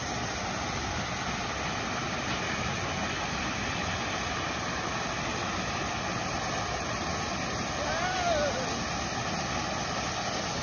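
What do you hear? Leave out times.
Pool waterfall feature running, a steady rush of falling water.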